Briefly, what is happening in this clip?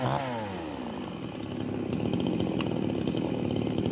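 Gasoline chainsaws running at idle.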